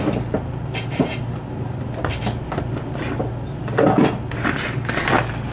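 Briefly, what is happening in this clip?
Scattered clicks, knocks and rustles of hands handling cables and parts on a repair bench.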